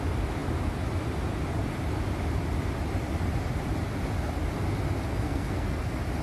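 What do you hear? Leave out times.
Lower Düden Waterfall, where the Düden River drops off the cliffs into the Mediterranean: a steady, unbroken rush of falling water.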